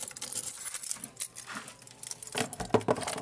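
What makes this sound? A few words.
handling clatter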